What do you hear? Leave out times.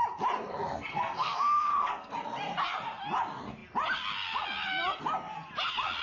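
A pug barking and yipping in a quick run of short pitched calls that rise and fall.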